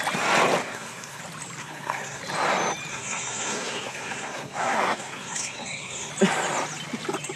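A swimming wild hog breathing hard, a loud puff of breath about every two seconds: the animal is winded from the swim. Birds chirp in the background.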